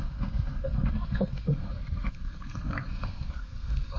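Small ocean waves sloshing and lapping against a camera held at the waterline, with a steady low rumble and many small scattered splashes.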